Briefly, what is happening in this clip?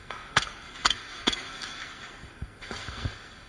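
Scattered sharp snaps of airsoft gunfire, about six at uneven intervals.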